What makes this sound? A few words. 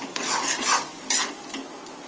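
stirring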